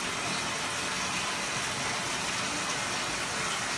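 Whirlpool bathtub jets running: a steady churning rush of water through the tub.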